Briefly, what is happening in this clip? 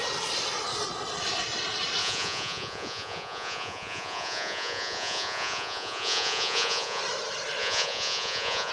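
Gas turbine of an RC model jet (an ATJ turbine) running in flight, with a high steady whine over a loud rushing noise.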